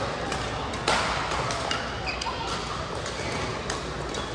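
Badminton rackets striking a shuttlecock in a rally: a sharp smack about a second in and another near the end, with fainter hits from other courts and faint voices in the hall.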